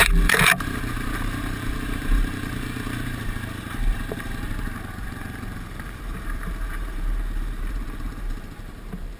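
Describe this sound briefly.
Off-road vehicle's engine running steadily at low speed over a dirt trail, with rattles and clatter from the bumps.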